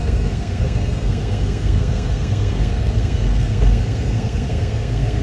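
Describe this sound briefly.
Steady low rumble of a car driving on a snow-covered road, heard from inside the cabin: engine and tyre noise.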